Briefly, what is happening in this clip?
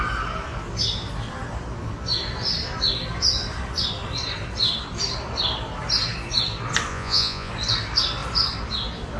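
Small birds chirping in quick, repeated short notes over a low steady background hum.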